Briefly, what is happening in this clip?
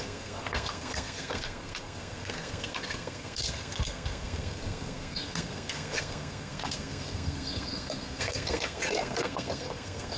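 Handling noises of an LED floodlight and its mains cable on a workbench: scattered clicks, taps and knocks as the lamp and its metal bracket are moved.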